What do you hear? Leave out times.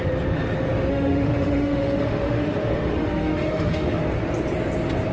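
Inside a 485-series electric train accelerating away from a station.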